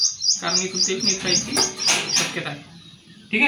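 A small bird chirping rapidly, about four short high chirps a second, stopping about two seconds in, with a voice talking underneath.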